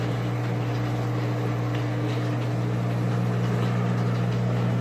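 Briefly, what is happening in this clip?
Steady electrical hum of running aquarium equipment, over a faint even hiss.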